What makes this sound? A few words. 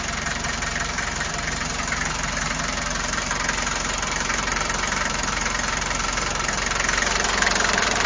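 diesel engine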